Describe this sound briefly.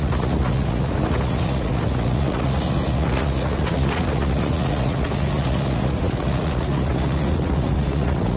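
A vehicle engine running steadily while driving, a low drone mixed with wind and tyre noise.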